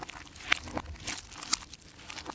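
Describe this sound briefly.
Hands squeezing, stretching and kneading clear slime packed with mixed-in chunks, giving dense, irregular wet crackling and popping.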